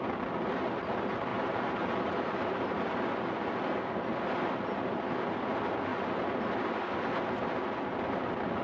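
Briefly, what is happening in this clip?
Steady, loud rush of airflow over the microphone of a camera mounted on a hang glider in flight.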